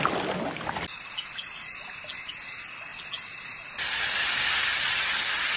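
A quiet night chorus with a steady high trill and faint pulses, fitting a calling tree frog. About three and a half seconds in it gives way abruptly to a snake's loud, steady hiss lasting about two seconds.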